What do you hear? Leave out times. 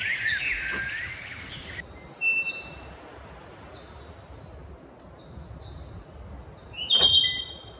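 Outdoor nature ambience: birds chirping and calling in short, quick notes and glides over a steady high-pitched drone.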